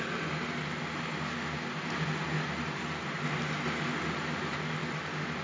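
Steady machine hum with a constant low drone, like a motor or fan running, with no clear starts or stops.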